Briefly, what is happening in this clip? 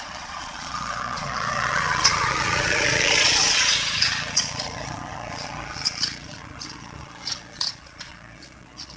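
A passing vehicle.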